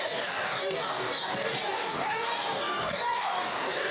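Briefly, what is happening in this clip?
Basketball bouncing on a gym floor amid indistinct chatter from players and spectators, echoing in a large hall.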